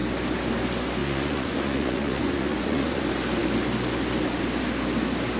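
Motorboat running steadily through floodwater: an even rush of water along the hull, with a low engine hum underneath.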